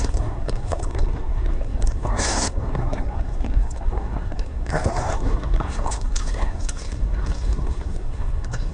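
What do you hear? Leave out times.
A person eating cheese fire-chicken instant noodles close to a clip-on microphone: wet chewing.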